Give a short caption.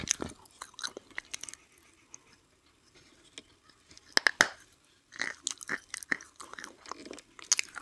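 Close-up crunching and chewing of hard, brittle pieces of a grey slate bar. It starts with a few small scattered cracks.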